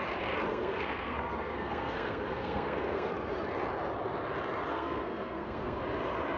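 Pegasus vectored-thrust turbofan of an AV-8B Harrier II jump jet, a loud, steady jet roar as the jet flies low over the beach.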